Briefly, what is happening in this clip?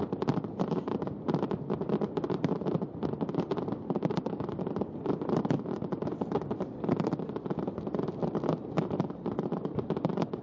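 Fireworks display: a dense, unbroken barrage of bangs from shells bursting in quick succession.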